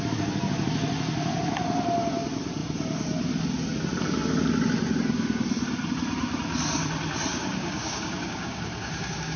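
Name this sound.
vehicle engine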